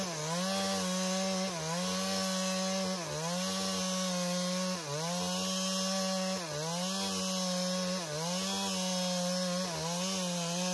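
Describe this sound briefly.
Stihl MS 382 two-stroke chainsaw with a 25-inch bar ripping lengthwise along a red meranti log, running at high revs under load.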